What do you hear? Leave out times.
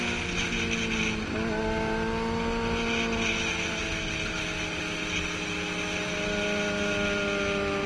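Sportbike engine running hard through a series of curves, its pitch climbing under acceleration and dropping off as the throttle closes, several times over. Wind rushing past the helmet comes and goes.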